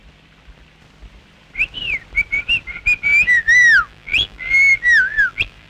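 Whistling: a short tune of clear notes that slide up and down, starting about one and a half seconds in and stopping shortly before the end.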